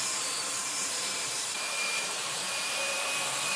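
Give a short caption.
Makita belt sander running steadily against the wood of a reclaimed railway-sleeper tabletop, a constant motor whine with the hiss of the belt on the wood.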